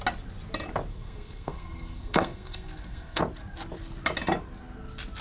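Sharp knocks on a thick wooden chopping board as baby corn is cut: four main knocks about a second apart, the last two close together, with a few lighter taps between.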